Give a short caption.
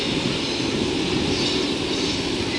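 EF65 DC electric locomotive hauling a train of rail-carrying Chiki flatcars, approaching slowly: a steady low rumble, with thin high-pitched tones coming and going.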